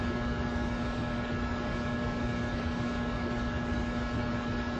Fluorescent lightbulb hum buzz (Extended)
The hum buzz of an old fluorescent lightbulb in an office workspace. Could be used in something that has to do with level 0 of the backrooms.